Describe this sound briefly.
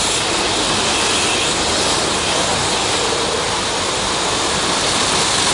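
Stargate S6 automatic car wash gantry at work: its spinning anti-scratch brushes and water spray make a steady, even rush of noise.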